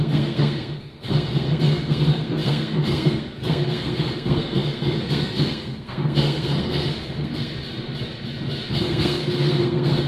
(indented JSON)
{
  "title": "大仁街, Tamsui District - Traditional temple festival parade",
  "date": "2015-05-08 12:16:00",
  "description": "Traditional temple festival parade",
  "latitude": "25.18",
  "longitude": "121.44",
  "altitude": "45",
  "timezone": "Asia/Taipei"
}